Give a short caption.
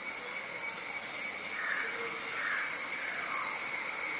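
Steady, high-pitched insect chorus of cicadas or crickets.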